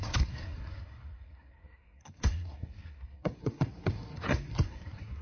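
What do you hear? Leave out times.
Professional display shells firing from ground racks of mortar tubes.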